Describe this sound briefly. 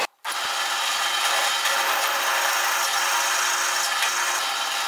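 Drill press running, its bit cutting into steel square tubing with a steady, noisy cutting sound.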